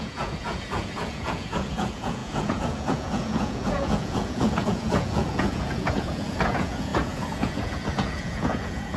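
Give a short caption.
Steam-hauled train running past, with a fast regular beat and the clickety-clack of wheels over rail joints over a steady rumble, thinning to scattered clicks later.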